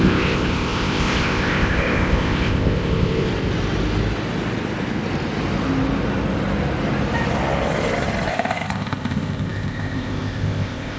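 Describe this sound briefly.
Boeing 747-400's four jet engines at taxi power, a steady engine noise with a faint high whine, as the jumbo jet rolls along the taxiway.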